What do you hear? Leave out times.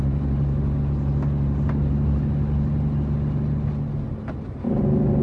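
International 9300 truck's diesel engine running. Its note changes in steps.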